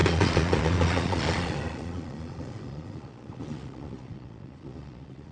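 Double-stack intermodal freight train's last well cars rolling past, steel wheels clicking over the rail joints, then the rumble fading away about one and a half seconds in as the end of the train goes by.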